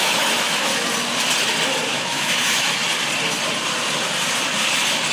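FRC competition robot's electric drive motors and gearboxes running as it drives, a steady mechanical whir that eases off slightly as the robot moves away.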